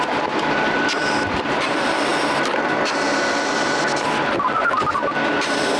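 TIG welding arc on a stainless steel pipe manifold: a steady buzzing hiss with a thin, constant high whine over it.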